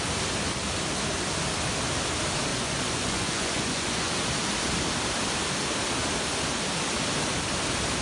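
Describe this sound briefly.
Waterfall cascading over rock ledges into a churning, foaming pool: a loud, steady rush of water.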